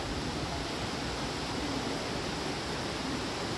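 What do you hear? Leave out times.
Steady, loud rushing water of a waterfall.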